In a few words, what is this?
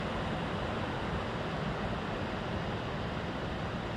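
ambient noise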